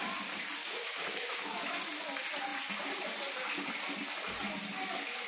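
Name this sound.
pouring water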